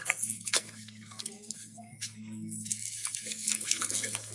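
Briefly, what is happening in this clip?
Soapy hands rubbing and lathering with a fine crackling squish.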